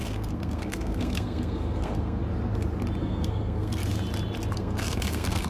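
Glossy plastic candy wrapper crinkling as it is handled, then torn and pulled open in crackly bursts, thickest towards the end, over a steady low hum.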